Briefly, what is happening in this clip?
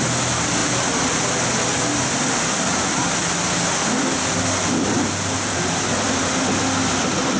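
Steady rush of water pouring down a cascade fountain wall, with a low hum coming and going underneath.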